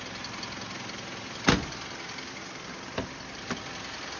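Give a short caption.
Isuzu Elf truck engine idling steadily.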